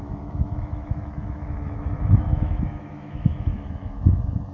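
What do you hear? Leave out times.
Small paramotor engine running at a steady low hum, under gusts of wind buffeting the microphone.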